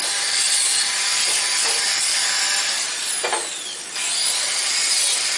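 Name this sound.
power tool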